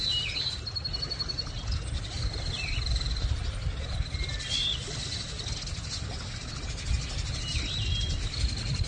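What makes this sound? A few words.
birds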